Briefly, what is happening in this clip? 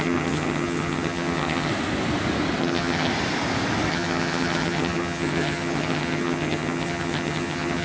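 White water rushing steadily over a low river dam spillway.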